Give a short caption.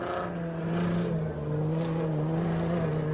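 Several all-wheel-drive dirt-track racing cars running laps together, their engines revving up and down as they go through the corners.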